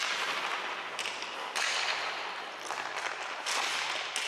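Hockey skate blades scraping and carving the rink ice, a hiss that surges about once a second with each stride, along with sharp clacks of a stick handling the puck.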